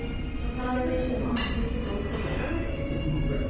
The sounds of a pleasant cafe.
MixPre 3 with 2 x Rode NT5s in a rucksack.